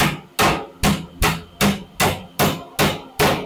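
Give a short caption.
Hammer driving 2-inch nails into the wooden frame of a table.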